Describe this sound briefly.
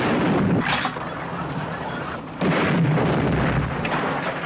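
War-film battle sound: artillery fire.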